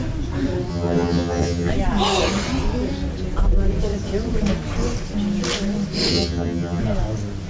Kaiser-Wilhelm-Platz, Berlin, Deutschland - Hall
inside the Free Masons'Guild Hall, bodywork training session about to begin